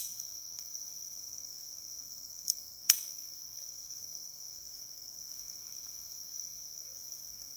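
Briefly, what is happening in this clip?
Steady high-pitched chorus of insects. A few sharp knocks cut across it.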